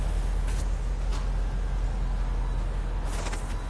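A steady low rumble of vehicle noise, with a few brief scuffs about a second in and again near the end.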